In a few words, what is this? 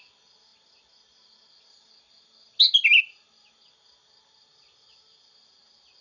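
bulbul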